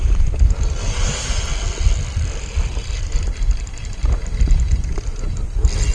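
Daiwa Fuego fishing reel being cranked against a hooked striped bass, a fast even run of faint ticks from about half a second in until near the end. A low rumble of wind on the microphone runs underneath.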